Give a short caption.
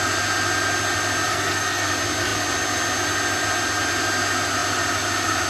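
Steady hiss with a low, even hum, unchanging throughout.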